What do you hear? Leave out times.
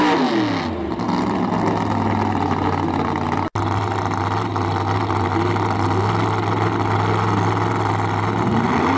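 Two V8 drag-racing cars idling with a steady low note.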